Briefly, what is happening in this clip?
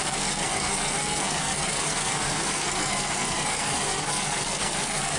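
Renault Mégane 3's 1.5 dCi four-cylinder diesel with Siemens injection idling steadily with diesel clatter just after a reluctant cold start, an engine the owner suspects of drawing air into its fuel system.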